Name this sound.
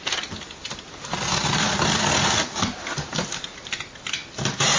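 box cutter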